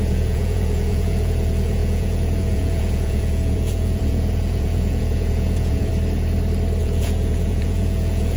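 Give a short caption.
Rayco RG80 stump grinder's engine running steadily with the cutting wheel not yet turning, a constant low drone.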